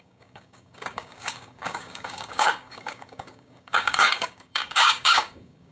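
A hard clear-plastic earphone case being handled and pried open by hand, crinkling and clicking in several irregular bursts, the loudest about three and a half to four and a half seconds in.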